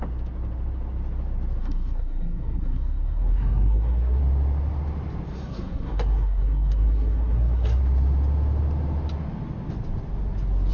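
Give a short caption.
MAN truck's diesel engine heard from inside the cab: idling.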